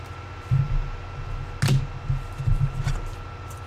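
Objects being handled on a tabletop: a few soft low bumps and one sharp click about two seconds in.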